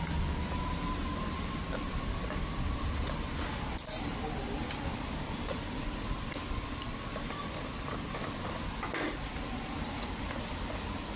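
Small metal clicks and taps of a screwdriver and loosened screws being worked out of an engine control module's aluminium casing, with two sharper clicks about four and nine and a half seconds in, over steady background noise.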